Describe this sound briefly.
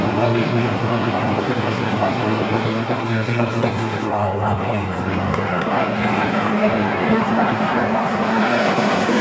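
A pack of compact-sedan race cars running laps on a short oval, their engines revving and easing through the turns.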